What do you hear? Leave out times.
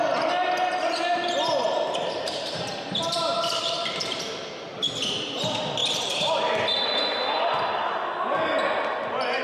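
Voices talking over an indoor basketball game, with the ball bouncing on the hardwood court and the echo of a large sports hall.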